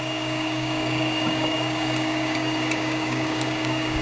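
Freshly rewound three-phase induction motor running steadily from a frequency inverter at 52 Hz: an even hum with a high whine above it. This is its first test run after rewinding, before varnish impregnation, with the phase currents balanced at about 1.5 A.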